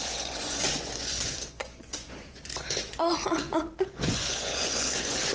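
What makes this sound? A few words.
toy top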